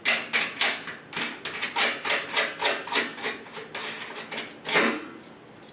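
Wing nuts being spun off threaded studs by hand, and a removable handle rattling against a corrugated metal hurricane-shutter panel. It is a quick run of light metal clicks and taps, about five a second, with a louder clack about four and a half seconds in.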